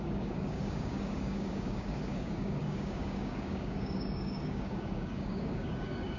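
Southeastern Class 395 high-speed electric multiple unit pulling slowly out, giving a steady low hum and rumble, with faint high whining tones joining near the end.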